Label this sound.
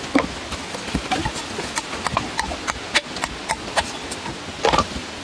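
wood chopping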